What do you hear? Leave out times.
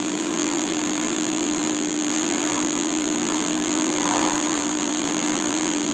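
TIG welding arc from a welding inverter on thin aluminium angle at 90 amps without filler wire.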